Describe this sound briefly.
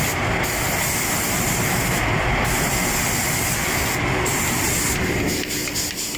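Automatic spray-painting machine spraying cabinet doors: a steady spray hiss over a low machine rumble.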